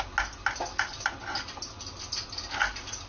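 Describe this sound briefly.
Metal fork and serving utensil clinking and scraping against a glass baking dish as baked pork ribs are lifted out. A series of sharp clinks.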